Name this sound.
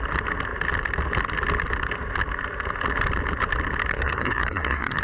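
small vehicle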